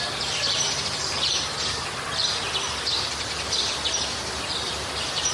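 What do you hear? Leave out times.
Outdoor ambience: a steady low hum and background noise.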